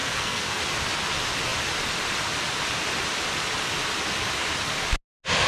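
Steady rush of a small waterfall and creek water spilling over a rock ledge, broken by a brief total dropout near the end.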